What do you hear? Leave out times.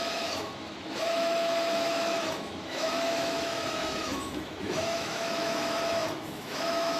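Large-format inkjet banner printer running.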